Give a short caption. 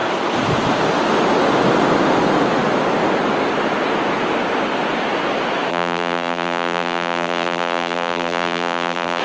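Calm ocean waves breaking and washing onto a beach.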